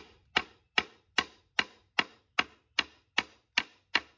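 A scrap block of wood on top of a wrought-iron baluster being struck to drive the spindle into its wooden board: twelve sharp, even knocks, about two and a half a second.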